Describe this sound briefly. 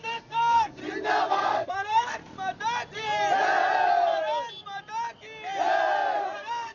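A crowd of men shouting slogans in unison, the same short chant repeated again and again.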